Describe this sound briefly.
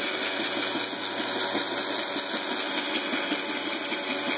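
Two small DC gear motors in clear plastic gearboxes running forward on Bluetooth command through an L298N driver, giving a steady, even whir.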